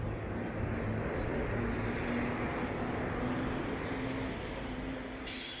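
A motor vehicle passing close by on a street, its engine and tyre noise swelling to a peak in the middle and fading away. A sudden hiss starts near the end.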